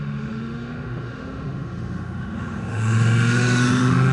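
Dodge Viper's V10 engine at speed on a race track. It gets much louder about two and a half seconds in as the car passes close by, over the steady drone of other cars lapping further off.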